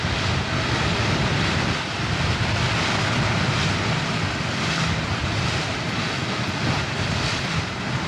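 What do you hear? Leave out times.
Wind buffeting the microphone and water rushing past the hulls of a Leopard 45 sailing catamaran on a beam reach at about 9 knots in about 22 knots of wind, a steady noise that swells slightly now and then.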